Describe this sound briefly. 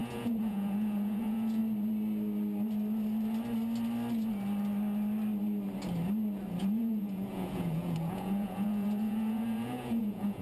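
Renault Clio Ragnotti Group A rally car's four-cylinder engine at full throttle, heard from inside the cabin: it runs high in the revs, climbing and dropping again and again through gear changes and corners.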